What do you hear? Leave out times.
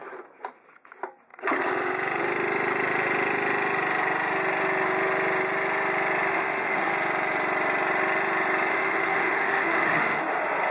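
Honda GX31 four-stroke mini engine being started by hand.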